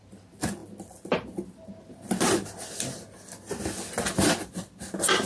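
Hands handling a taped cardboard shipping box and a pair of scissors: a string of irregular scrapes, taps and clicks as the box is worked at to get through the tape seal, the loudest one near the end.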